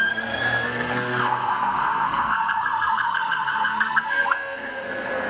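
Police car siren: a rising wail that switches about one and a half seconds in to a rapid yelp, then about four and a half seconds in to a steady held tone.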